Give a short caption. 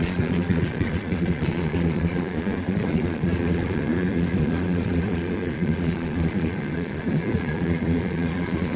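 Freight train of open-top gondola wagons rolling past at speed: a steady rumble and clatter of wheels on the rails.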